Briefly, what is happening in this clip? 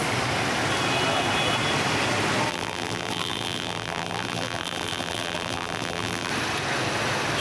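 Dense motorbike and scooter traffic crawling through a crowded street: many small engines running together, with short horn beeps several times and people's voices in the crowd.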